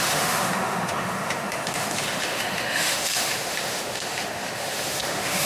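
A few faint, light clicks of fingers handling the battery connector on a MacBook Pro A2338 logic board as it is unplugged, over a steady background hiss.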